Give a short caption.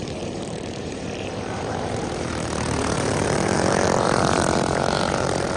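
A pack of racing go-karts running laps, their small engines sounding together in a continuous drone.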